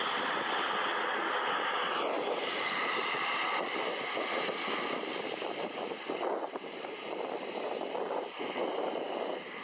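Airbus A321neo airliner's jet engines running on final approach, a steady rushing drone with a whine that falls in pitch about one and a half seconds in.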